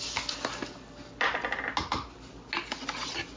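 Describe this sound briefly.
Scattered clicks and small metallic clinks of shotshell reloading tools and components being handled on a bench.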